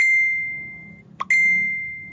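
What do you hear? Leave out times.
A Windows laptop's alert chime from its speakers.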